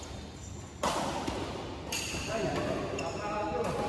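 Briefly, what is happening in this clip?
Badminton rackets striking a shuttlecock in a rally.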